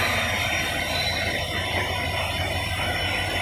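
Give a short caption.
Passenger train coach rolling slowly along the track, heard from its open doorway as a steady low rumble and hum with running noise.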